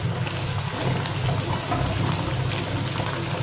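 Sabudana vadas deep-frying in a kadhai of hot oil: a steady sizzle with many small crackles and pops.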